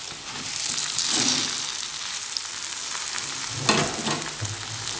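Oil sizzling under a stuffed potato-and-cauliflower paratha frying on a griddle (tawa), a steady frying hiss, with a brief knock about four seconds in.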